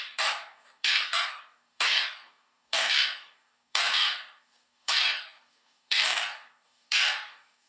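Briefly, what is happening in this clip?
Hard wooden clacks of training sticks striking each other in partner drills.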